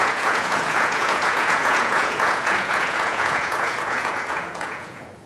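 Audience applauding, a dense patter of many hands clapping that fades out about four and a half seconds in.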